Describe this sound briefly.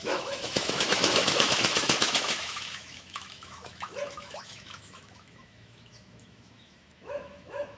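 Ducks bathing in a shallow concrete water trough, beating their wings and splashing water.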